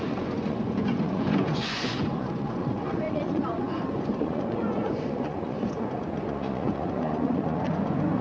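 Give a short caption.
Double-decker bus's diesel engine running as it pulls up to the stop and passengers board, a steady low rumble under indistinct voices.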